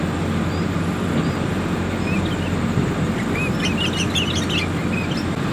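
Small songbirds chirping at a nest: a quick cluster of high, rapid chirps about four seconds in, with faint single peeps scattered throughout, over a steady low background noise.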